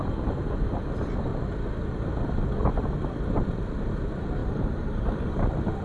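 A Bajaj Pulsar 220F motorcycle being ridden: its engine running steadily under wind noise on the microphone, with a few faint ticks around the middle.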